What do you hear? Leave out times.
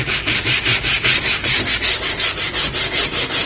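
A hand-held detailing brush scrubbed rapidly back and forth over a leather car door panel, working in leather cleaner.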